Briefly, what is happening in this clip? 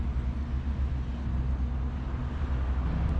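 Road traffic going by.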